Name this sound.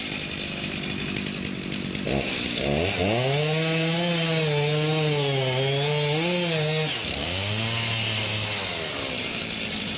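chainsaw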